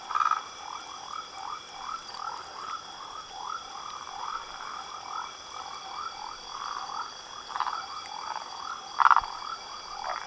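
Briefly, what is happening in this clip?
A chorus of frogs calling: many short croaks repeating rapidly and overlapping, with a few louder calls standing out now and then. Two steady high-pitched tones run behind the chorus.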